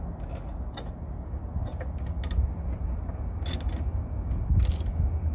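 Ratchet wrench with a 10 mm socket clicking in short, irregular strokes as it turns a door-handle bolt inside a car door, with a couple of louder metallic knocks near the end.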